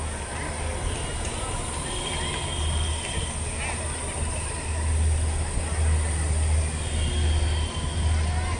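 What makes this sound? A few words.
cable car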